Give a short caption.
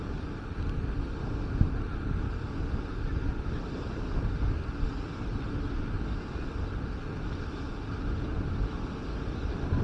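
Wind buffeting the microphone over a steady low outdoor rush, with a few brief knocks.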